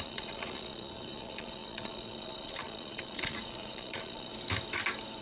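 Light, irregular plastic clicks and taps from hands working inside an opened laptop to free the loose SATA hard-drive connector; the two loudest clicks come about four and a half seconds in.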